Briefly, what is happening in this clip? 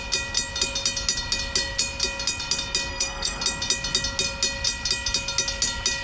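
Ab-class 4-6-2 steam locomotive working, its exhaust chuffing in an even beat.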